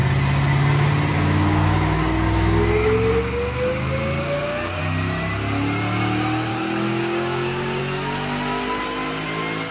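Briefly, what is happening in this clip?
2006 Mustang GT's Whipple-supercharged 4.6 L three-valve V8 making a dyno pull on a Dynojet chassis dyno.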